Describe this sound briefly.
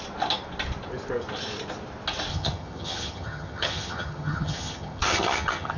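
Irregular metallic clinks and knocks from hand work on an engine hanging from a hoist chain.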